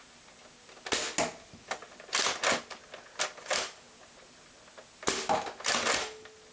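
Nerf Raider foam-dart blaster, modded with its air restrictor removed, being pumped and fired several times in a row: sharp plastic clacks and short rattles in clusters about a second apart.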